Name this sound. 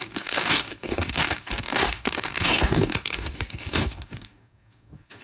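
card pack wrapper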